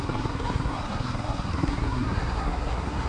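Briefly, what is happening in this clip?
Royal Enfield single-cylinder motorcycle engine running at a steady cruise while the bike is ridden, its exhaust pulsing fast and even.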